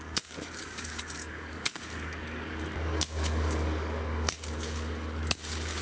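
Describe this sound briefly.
Billhook chopping through thin branches and saplings.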